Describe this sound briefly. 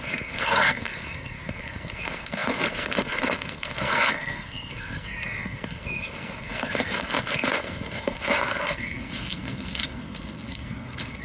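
Songbirds chirping and singing in the woods.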